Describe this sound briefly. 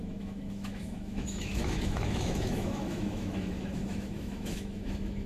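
Inside an Athens Metro train car as it pulls along a station platform and stops: a steady running hum with a constant low tone.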